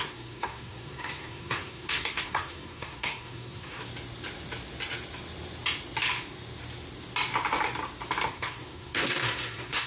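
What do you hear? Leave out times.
Hand tools clinking and scraping on metal automatic-transmission parts as pliers and a pick work inside the case.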